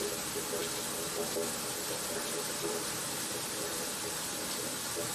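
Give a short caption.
Steady rush of white water pouring over rocks in a stream, an even hiss, with faint voices in the background.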